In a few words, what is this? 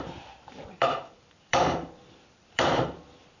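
hammer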